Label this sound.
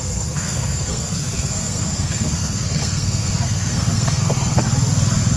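engine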